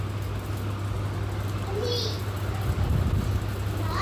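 Chopped onion and pointed gourd pieces frying in hot oil in a wok: a steady, even sizzle, with a low hum underneath.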